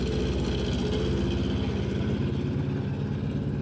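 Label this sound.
truck engine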